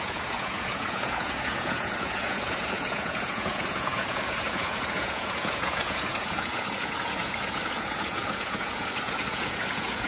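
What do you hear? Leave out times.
Mountain-fed stream flowing steadily, a constant even noise of running water.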